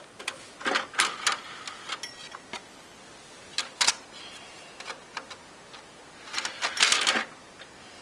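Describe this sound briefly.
Irregular sharp clicks and short rustles of something being handled, over a steady hiss.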